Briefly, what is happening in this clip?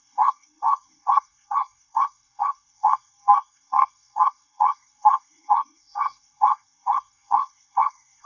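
White-breasted waterhen call lure.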